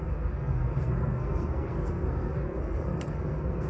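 Steady low rumble of background noise, with a few faint soft clicks.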